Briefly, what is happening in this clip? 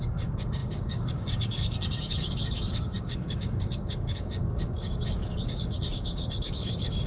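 Outdoor ambience.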